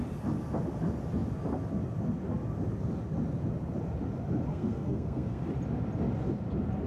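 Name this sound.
steam locomotive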